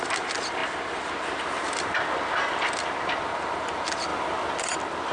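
Camera shutters clicking irregularly, single clicks here and there and a quick run of several about four and a half seconds in, over a faint steady hiss.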